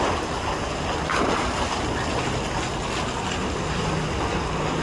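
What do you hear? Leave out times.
Steady rush of wind and sea on the open deck of a cruise ship, with wind buffeting the microphone.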